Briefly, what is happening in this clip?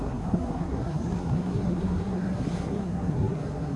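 Boat engine idling with a steady low hum. A few short, high bird calls are heard faintly over it.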